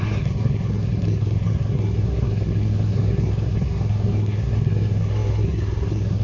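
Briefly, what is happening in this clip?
Tow boat's engine running steadily under way, a loud low drone over the rush of water and wind.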